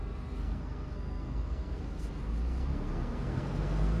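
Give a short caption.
Car engine and road noise from a car moving slowly in stop-and-go city traffic, a steady low rumble.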